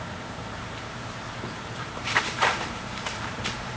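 Outdoor background noise with a steady low hum and a few soft taps or scuffs a little past halfway through.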